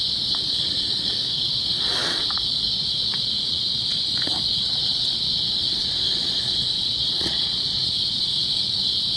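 Nocturnal insect chorus: a steady, unbroken high-pitched drone, with faint higher chirps repeating over it and a few soft clicks.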